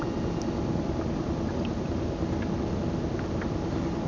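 Small outrigger fishing boat's engine running steadily, a constant hum under a wash of water and wind noise.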